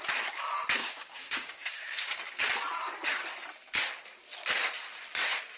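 Repeated sharp knocks, about eight of them roughly two-thirds of a second apart, from a wooden pole jabbed down into fresh concrete around a steel rebar cage in a column footing hole to pack it.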